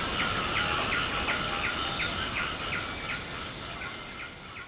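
Forest ambience of an insect chorus: a steady, fast-pulsing high trill with short chirps repeating about three times a second beneath it, fading gradually away.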